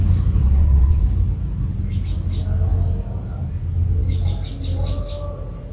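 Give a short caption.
Small birds chirping.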